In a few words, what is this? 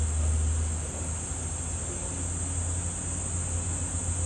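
insects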